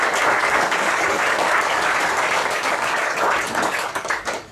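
Audience applauding, many hands clapping together, dying away about four and a half seconds in.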